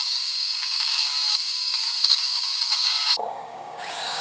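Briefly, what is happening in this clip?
Powermatic 3520B wood lathe running while the spinning resin-and-wood piece is smoothed, a steady hiss of abrasive or tool on the work.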